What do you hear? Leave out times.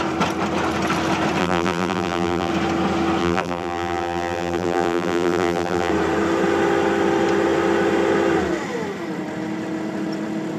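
Bobcat skid-steer with an asphalt grinder attachment, its engine running steadily.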